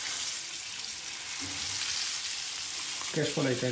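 Steady sizzle of spice-marinated pomfret shallow-frying in hot oil as two fish are laid into the pan.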